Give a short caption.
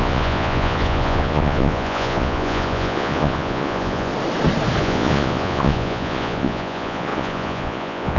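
Whitewater rapid rushing loudly, with waves splashing over a canoe's bow as it runs through.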